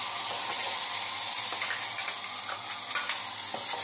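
Ground tomato sizzling as it is poured into hot oil and fried spices in an aluminium pot, a steady hiss. A steel spoon stirring it clicks and scrapes against the pot a few times in the second half.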